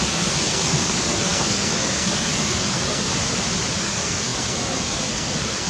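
A steady, even rushing noise with no distinct events, fading slightly toward the end.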